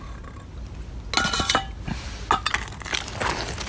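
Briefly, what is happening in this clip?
Paper tissue being crumpled and small sticks handled on gravel: a few faint rustles.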